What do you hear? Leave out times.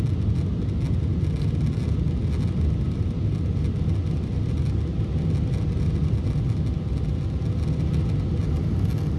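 Boeing 747-8 cabin noise in flight, heard at a window seat: a steady, really loud low roar that does not change.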